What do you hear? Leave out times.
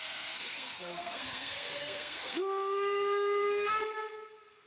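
BR 52 steam locomotive 52 8141-5 hissing steam.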